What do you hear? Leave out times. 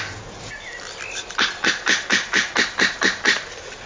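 Knife being batoned with a green wooden stick.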